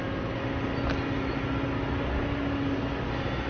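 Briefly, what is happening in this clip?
Kobelco crawler excavator's diesel engine running steadily with a low hum as the bucket digs into the rocky hillside.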